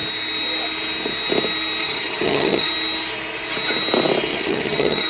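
Electric hand mixer running steadily with a constant high whine, its beaters whipping egg whites mixed with cornstarch toward stiff peaks. It swells louder for a moment a few times.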